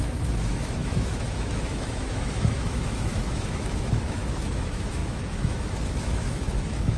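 Heavy rain pelting the windshield and roof, heard from inside a car driving on a rain-soaked highway, over a steady low rumble of road and tyre noise.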